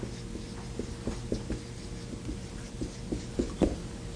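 Handwriting during a lecture: short, irregular taps and scrapes of strokes being written, over a faint steady hum.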